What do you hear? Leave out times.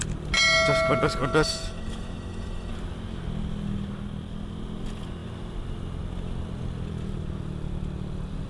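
Motorcycle engine running with road and wind noise while riding.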